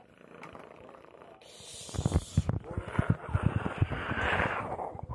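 A person imitating a gunfight with the mouth: hissing, sputtering noise with a fast, irregular run of popping sounds starting about two seconds in.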